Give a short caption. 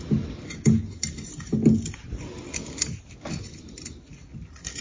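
Heavy-gauge silver chain links clicking and grinding against one another as the chain, clamped in a bench vise, is twisted by hand with locking pliers to form curb chain. Irregular sharp metallic clicks mix with low strained grunts and breaths of effort, several times over.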